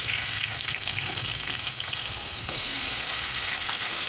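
Fish pieces shallow-frying in hot oil in a metal kadai: a steady crackling sizzle, with a metal spatula working against the pan as the pieces are turned.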